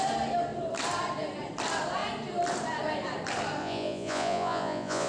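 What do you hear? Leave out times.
A group of young voices singing or chanting together without instruments.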